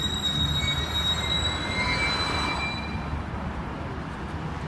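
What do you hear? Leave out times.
Street traffic with a steady low engine hum.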